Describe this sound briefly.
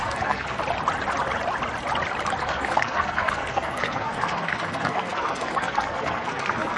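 A stream babbling: steady running water with many small splashes and gurgles.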